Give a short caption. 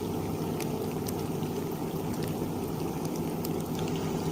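Heavy rain falling on open water: a steady, even hiss with scattered faint ticks of single drops.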